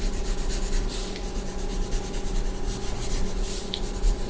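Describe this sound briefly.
Coloured pencil scratching across paper in a run of quick, short drawing strokes.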